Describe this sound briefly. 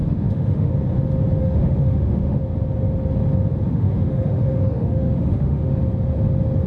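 Airbus A319 cabin noise in the climb after take-off: a steady rumble of the jet engines and airflow, with a steady whining tone running over it.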